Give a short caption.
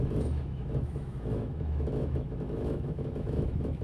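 Detachable gondola cable car riding its haul rope, heard from inside the cabin: a steady low rumble and whir.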